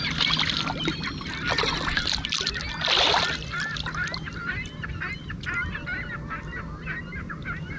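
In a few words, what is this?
birds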